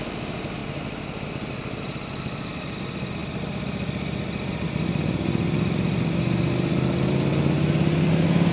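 Motorcycle engine running while riding, under a steady drone of road and wind noise. From about halfway through, a louder engine note comes in, its pitch rising slightly, and it eases off near the end.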